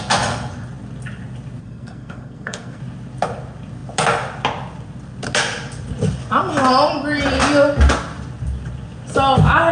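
Kitchen handling sounds: several sharp, separate clicks and knocks as bottles and cookware are picked up and set down on a counter and stove. In the second half a voice is heard.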